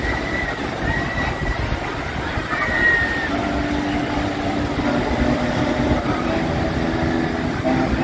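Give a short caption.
Outdoor amusement-pier ambience: a steady rushing background with faint voices.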